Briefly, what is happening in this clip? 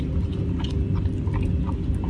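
Silicone spatula stirring granulated sugar into melted butter and chocolate in a pot, the sugar grains giving a gritty, crunchy scraping with scattered sharp crackles.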